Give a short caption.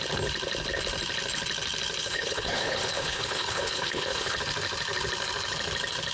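Small live-steam model traction engine running, its brass drive gear meshing with the rear-wheel gear in a quiet, steady mechanical whirr with light ticking. The gear now drives properly after washers were added to bring it closer.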